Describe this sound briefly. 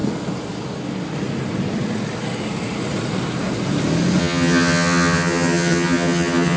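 A car driving on city streets: steady engine and road noise, with the engine's pitch drifting up and down as the car speeds up and slows.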